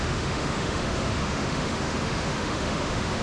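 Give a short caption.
Steady, even rushing noise, with a few faint clinks of a fork against a bowl as a man eats.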